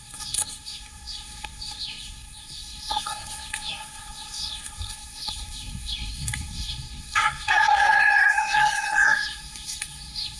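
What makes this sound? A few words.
rooster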